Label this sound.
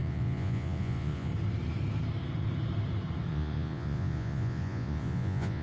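mechanical hum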